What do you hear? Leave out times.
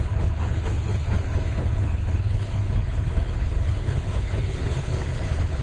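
GE diesel-electric locomotives, a BNSF Evolution-series unit and a CSX AC4400CW, running under power as they pass. Their deep engine drone.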